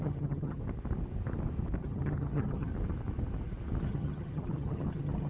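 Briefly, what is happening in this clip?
Wind buffeting the microphone of a camera riding on a road bike at race speed, a loud, steady, fluttering rush, mixed with the rumble of tyres on asphalt.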